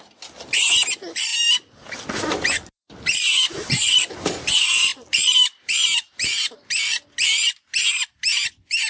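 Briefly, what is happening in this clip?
FoxPro 'Vermin' rat distress call.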